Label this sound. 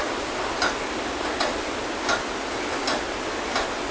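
ticking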